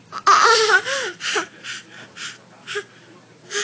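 Toddler laughing: a high, squealing laugh that rises and falls for about a second, then a string of short breathy gasps of laughter.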